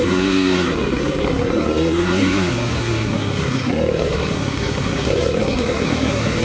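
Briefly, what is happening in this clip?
Dirt bike engine running and being ridden, its pitch rising and falling over and over as the throttle is opened and closed.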